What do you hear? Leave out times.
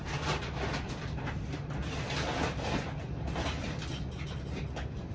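Rustling and handling of a full plastic bag of clothes as it is taken out, in irregular bursts over a steady low hum.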